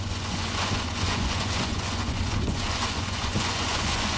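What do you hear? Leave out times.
Heavy rain hitting the roof and windshield, heard from inside a tow vehicle's cab, over a steady low drone of engine and tyres on the flooded road.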